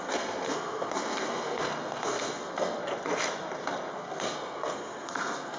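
Heavy cavalry jackboots of a file of Life Guards troopers marching on the parade ground: irregular sharp heel strikes and knocks, ending shortly before the end as the line halts, over a steady crowd murmur.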